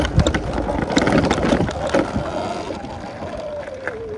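Segway X260 electric dirt bike rattling and knocking as it rides over stone steps and dirt, with the thin whine of its electric motor falling in pitch as it slows in the second half.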